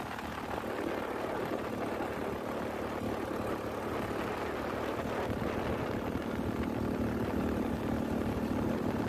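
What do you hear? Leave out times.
Honda Vario scooter's single-cylinder engine running steadily under load on a steep uphill climb, with wind rushing over the microphone.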